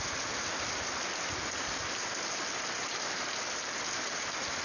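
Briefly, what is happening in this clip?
Heavy rain falling steadily: a dense, even hiss with the fine ticking of individual drops striking hard surfaces close by, and a few brief low rumbles.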